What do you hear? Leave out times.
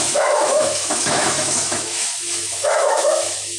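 A spatula stirring stuffed okra in an aluminium kadhai over a gas flame, with a light sizzle of frying oil. A dog barks several times in the background, and these barks are the loudest sounds.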